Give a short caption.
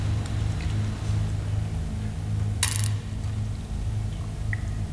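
Steady low hum that pulses in level throughout.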